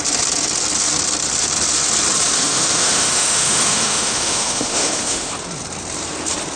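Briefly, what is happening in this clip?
Dry corn kernels sliding and falling on the sheet-metal hopper of a grain crusher as a gloved hand sweeps them in.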